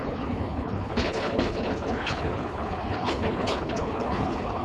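Narrow-gauge train in motion: a steady rumble of wheels on track, broken by many short, sharp clicks and knocks at uneven intervals as the wheels pass over rail joints.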